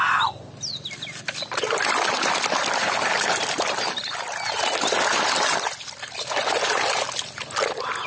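Muddy water sloshing and splashing in a plastic tub as a hand churns the mud and swishes a toy train through it, in uneven waves from about a second in.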